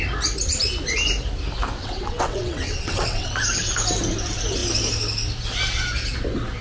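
Aviary pigeons cooing, mixed with many short chirps from small birds.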